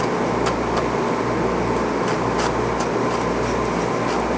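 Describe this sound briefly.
Steady whirring hum of a fan or motor running in the room.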